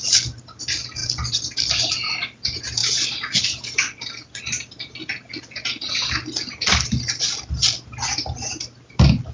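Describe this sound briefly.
Pencil scratching on paper in short, irregular writing strokes, with a couple of light knocks on the table.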